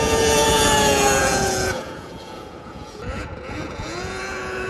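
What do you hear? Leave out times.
Three-cylinder two-stroke snowmobile engine running at speed.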